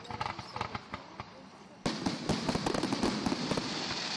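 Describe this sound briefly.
Aerial fireworks going off.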